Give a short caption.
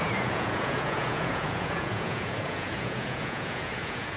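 Water rushing down a shallow water-park tube channel: a steady hiss of flowing and cascading water that grows gradually quieter.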